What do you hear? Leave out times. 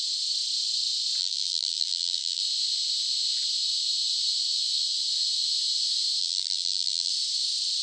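Cicadas singing: a continuous, loud, high-pitched shrill buzz that holds steady without a break.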